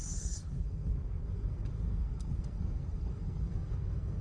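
Steady low road and engine rumble inside a moving car's cabin, driving on a wet road in the rain, with a short high hiss right at the start.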